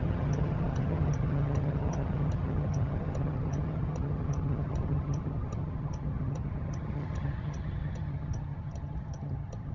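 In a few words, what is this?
car interior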